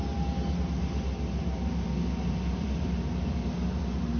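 Steady low drone of ship engines, with several steady low tones and a few faint higher tones over it.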